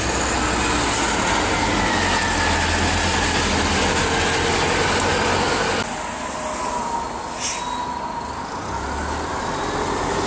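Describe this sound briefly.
Orion V CNG transit buses driving past, their engines running with a whine that rises and falls. Each pass swells and fades.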